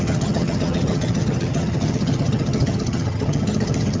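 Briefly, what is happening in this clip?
Yamaha MX King (Jupiter MX) drag bike's single-cylinder four-stroke engine, bored up to 321 cc, idling steadily through a racing exhaust with a fast, even pulsing beat.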